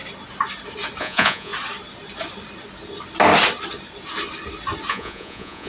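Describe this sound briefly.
Kitchen knife scraping butter onto baguette slices and knocking against a wooden cutting board.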